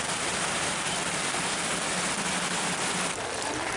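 Steady rushing water noise of flood footage. The noise thins and changes about three seconds in.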